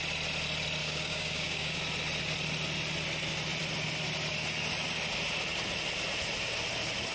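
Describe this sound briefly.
John Deere 5050D tractor's three-cylinder diesel engine running steadily under load while pulling a rotavator through flooded paddy mud.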